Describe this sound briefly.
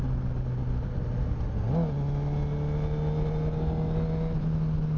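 Suzuki GSX-R 1000 inline-four engine running at highway cruising speed, over steady wind and road noise.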